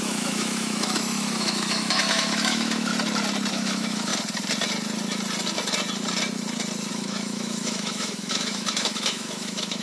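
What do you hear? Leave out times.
Hero Splendor motorcycle's single-cylinder four-stroke engine running under load as it drags a rear-mounted soil-levelling blade and tines through loose earth.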